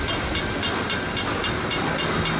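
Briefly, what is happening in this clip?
Chesapeake and Ohio 2765, a 2-8-4 Berkshire steam locomotive, blowing its multi-note steam whistle in the grade-crossing signal: long, long, short, long. After the last blast, its passenger cars roll by with a steady running noise and rapid clicking of the wheels.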